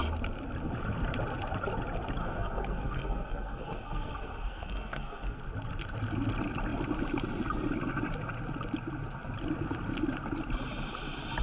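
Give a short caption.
Scuba regulator breathing heard underwater.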